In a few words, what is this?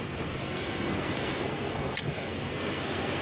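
remote control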